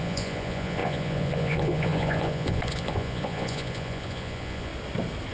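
Light water sounds and scattered knocks and taps on an aluminium jon boat as a caught muskie is let go over the side and the angler gets up, over a faint steady low hum that stops about three and a half seconds in.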